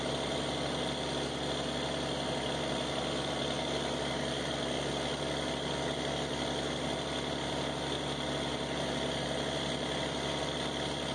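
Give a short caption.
Engine-driven water pump running steadily at part throttle, under automatic throttle control, as outlet pressure builds toward its set target. The engine note holds an even speed with no change.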